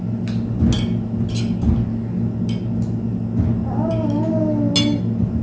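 Eating at a table: scattered sharp clicks and taps of a spoon against plates and of chewing, over a steady low hum. A short hummed voice sound comes about three and a half seconds in.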